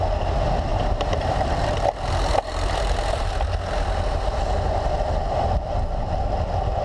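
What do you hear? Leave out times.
Steady wind and road rumble on a road bike's handlebar-mounted camera while riding along a street, with a few brief knocks from bumps.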